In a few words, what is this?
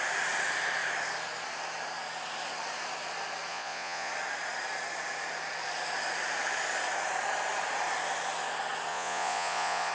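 pressure washer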